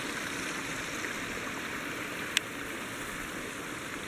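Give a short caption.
Shallow stream running steadily over stones. A few brief clicks sound over it.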